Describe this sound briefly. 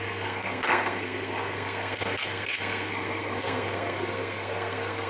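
Screen-printing vacuum bed's suction motor running with a steady hum.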